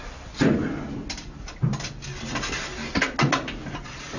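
A series of sharp metal knocks and clanks, the loudest a little over half a second in, from work on the side of a stopped EMD 567B V16 diesel engine, done while checking the cylinders for water before a start.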